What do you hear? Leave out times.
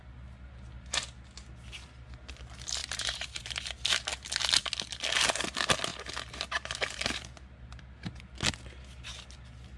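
Foil trading-card pack wrappers being torn open and crinkled by hand.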